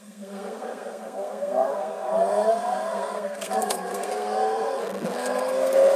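Cars accelerating hard away down a race-track straight: the engine note climbs in pitch, falls about four seconds in and climbs again, over a steady low idle hum.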